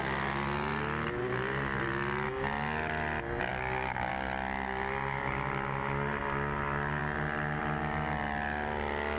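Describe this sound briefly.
Racing ATV engine heard up close.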